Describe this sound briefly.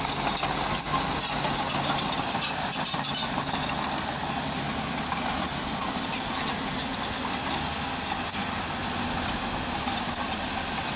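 Engine of a miniature bulldozer running steadily while it works.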